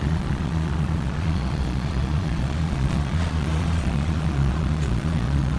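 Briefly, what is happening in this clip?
Steady low rumble of road traffic, with a few faint ticks.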